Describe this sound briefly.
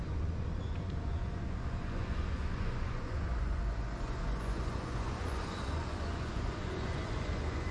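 Steady street traffic noise from the road alongside: a continuous low rumble of passing vehicles.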